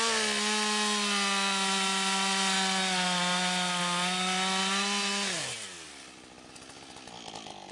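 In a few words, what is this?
chainsaw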